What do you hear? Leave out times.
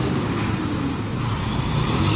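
Bus engine running with a steady low hum as the bus drives along, together with road noise.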